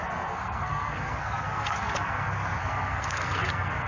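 Small splashes at the lake surface, a brief one about two seconds in and a longer one past three seconds, as a small hooked fish is reeled in, over a steady background hiss.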